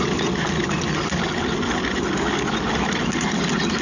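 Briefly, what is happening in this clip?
A horse walking on a sand arena: soft, muffled hoof falls and scattered clicks of tack, over a steady low outdoor rumble.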